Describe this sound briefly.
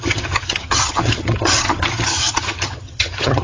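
Bursts of metal-on-metal clicking and clattering from hand tools working on the stuck flywheel of a dismantled Husqvarna 44 chainsaw.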